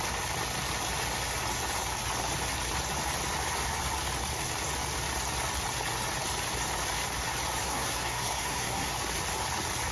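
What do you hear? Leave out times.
Steady splashing of water pouring from an inflow pipe into a koi pond, with a low, even hum underneath.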